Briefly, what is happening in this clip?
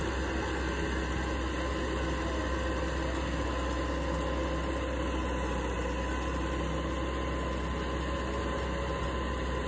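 Massey Ferguson 385 tractor's diesel engine running steadily under load while pulling a super seeder.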